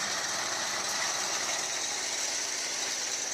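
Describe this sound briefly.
Walk-behind soybean reaper's Honda engine running steadily as the machine cuts the crop.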